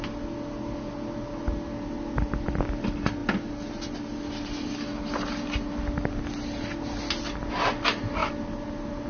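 Paper sheets handled and shifted by hand, with scattered light rustles and taps in two clusters, over a steady hum.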